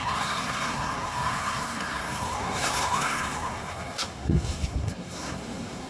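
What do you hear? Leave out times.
Panda Tetra K1 RC crawler's small electric motor and drivetrain whining in spurts as it climbs slick, rain-wet dirt.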